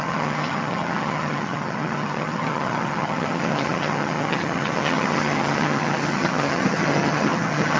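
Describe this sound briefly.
John Deere combine harvester running steadily as it cuts and threshes standing corn with its corn head, growing louder as it comes closer.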